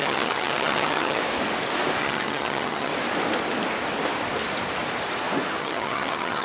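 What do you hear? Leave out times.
Waves and boat spray splashing in a rough inlet.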